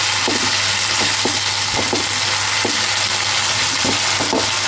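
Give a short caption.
Onion, ginger and garam masala paste sizzling in hot oil in a non-stick frying pan as it is fried down, a steady hiss stirred with a plastic spatula. Occasional sharp clicks.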